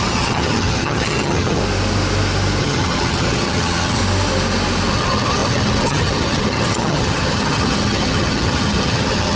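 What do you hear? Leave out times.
Diesel engines of a tracked excavator and a wheel loader running steadily while they dig and move mud.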